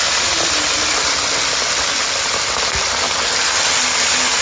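Fish pieces deep-frying in a wok of hot oil: a steady, crackling sizzle that swells a little near the end as the pieces are turned, with a few faint clicks.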